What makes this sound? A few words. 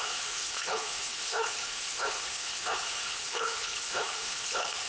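dog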